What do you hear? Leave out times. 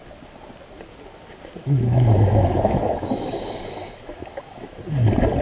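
Underwater, a diver breathing through a hookah regulator.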